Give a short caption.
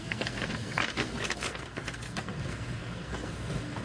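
Paper release liner peeling off a Dynamat sound-deadening sheet.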